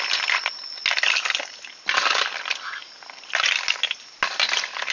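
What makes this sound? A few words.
snail shells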